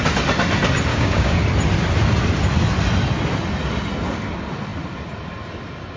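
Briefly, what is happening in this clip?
A double-stack container train rolls past with a rumble and wheel clatter that fade away.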